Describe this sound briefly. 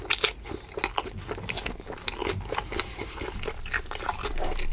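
Close-miked eating: a person biting and chewing food with crunching and many small mouth clicks.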